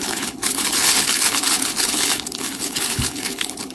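Clear plastic packaging bag crinkling and crackling as it is handled.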